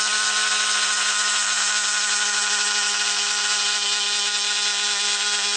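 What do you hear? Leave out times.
Milwaukee M12 12-volt impact driver hammering continuously as it bores a 1¼-inch Speedbor bit into a pressure-treated board, a steady buzzing drone.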